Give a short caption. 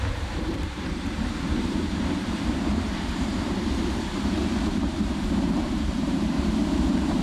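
Wind buffeting the microphone over the steady rumble of breaking ocean surf.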